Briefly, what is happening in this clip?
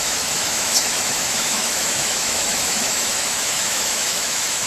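Steady rushing hiss of a heavy downpour and floodwater flowing down a street.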